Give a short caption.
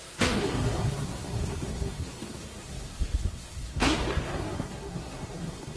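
Thunderstorm: steady rain falling on soil.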